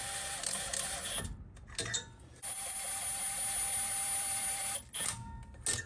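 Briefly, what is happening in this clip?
Cordless Milwaukee M18 power tool with a long extension and socket spinning nuts down onto the rear hub's studs.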